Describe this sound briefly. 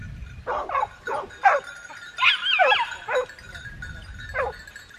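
A pack of hunting dogs barking and yelping in overlapping, falling calls that come in clusters.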